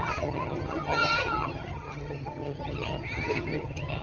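A group of children shouting and chattering as they play on a trampoline, with one loud, high-pitched squeal about a second in.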